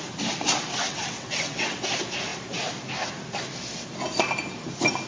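Props being handled in a plastic bin: faint shuffling knocks, then two sharp clinks about half a second apart near the end, each with a short ring.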